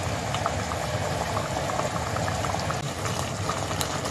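Beef caldereta stew simmering in a pot, bubbling steadily with many small pops.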